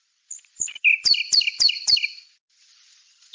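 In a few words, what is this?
songbird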